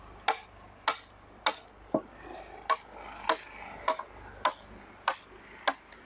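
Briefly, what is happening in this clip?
A hand axe hewing a wooden bow stave.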